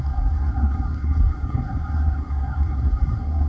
Kaliningrad, Russia, long supporting wire
contact microphone on a long supporting wire of bridge's construction